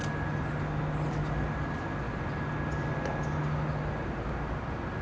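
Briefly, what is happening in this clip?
Box truck's engine idling.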